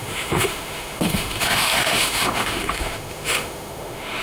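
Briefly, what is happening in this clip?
A few knocks and a rustle of clothing as a person climbs into the back of a car and sits down on a wooden platform in the cargo area.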